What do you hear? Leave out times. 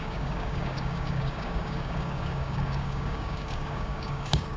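Petrol being pumped into a boat's fuel tank.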